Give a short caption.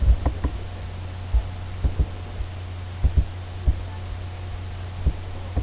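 Steady low electrical hum on the recording, with irregular dull thumps scattered throughout.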